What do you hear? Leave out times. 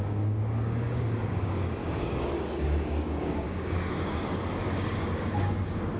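Street traffic: car and bus engines running and passing, a steady low rumble.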